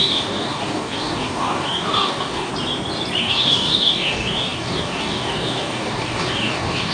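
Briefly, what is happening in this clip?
Several sooty-headed bulbuls calling at once in the trees: a continuous, overlapping run of short high chirps, with fainter lower notes now and then, over a steady outdoor hiss.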